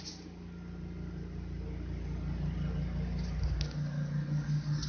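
Low steady rumble of a bicycle rolling fast along an asphalt road, with a faint pulsing hum, growing gradually louder.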